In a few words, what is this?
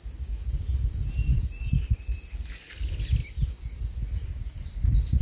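insects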